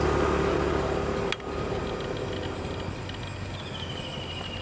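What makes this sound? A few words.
jet airliner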